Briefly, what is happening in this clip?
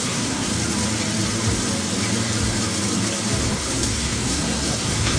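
Cubes of beef steak sizzling steadily in a frying pan as they are turned with chopsticks.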